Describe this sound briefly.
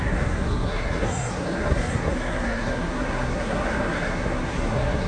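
Class 59 diesel-electric locomotive running light.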